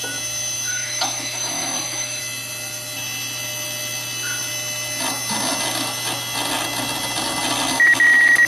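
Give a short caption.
Old PC booting.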